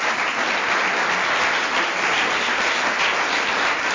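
Audience applauding steadily after a lecture's closing thanks, with dense, even clapping.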